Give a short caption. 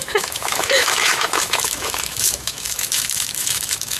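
Plastic candy wrappers and a plastic candy bag crinkling as small wrapped candies are handled and unwrapped.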